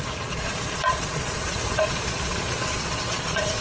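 Fried chicken pieces being scraped from a hot cast-iron skillet into a pot of curry and potatoes, with a steady sizzle of hot oil. About four sharp clinks of the cookware, each ringing briefly, come roughly a second apart.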